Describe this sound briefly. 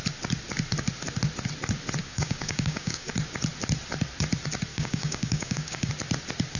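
Fingertips sticky with yōkai kemuri, the tacky 'goblin smoke' toy resin, pressed together and pulled apart right at a dummy head microphone's ear.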